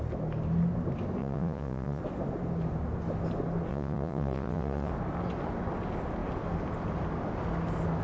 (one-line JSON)
{"title": "Berlin: Vermessungspunkt Friedel- / Pflügerstraße - Klangvermessung Kreuzkölln ::: 28.12.2012 ::: 17:10", "date": "2012-12-28 17:10:00", "latitude": "52.49", "longitude": "13.43", "altitude": "40", "timezone": "Europe/Berlin"}